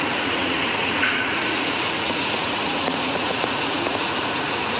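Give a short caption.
Concrete mixer truck running close by: a steady mechanical noise with a low hum that fades in and out.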